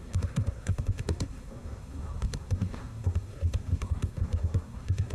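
Keystrokes on a computer keyboard as text is typed: quick, uneven clicks, each with a dull thud, coming in short runs with brief pauses.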